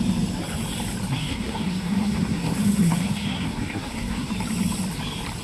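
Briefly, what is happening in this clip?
Mountain stream flowing, a steady rush and trickle of water.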